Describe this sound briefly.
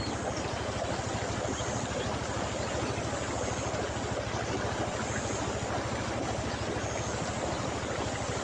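Shallow river water rushing steadily over a run.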